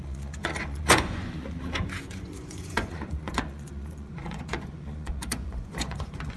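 Padlock being fitted onto the hasp of a metal roll-up garage door: a string of metallic clicks and rattles, with sharper clacks about a second in and near the end.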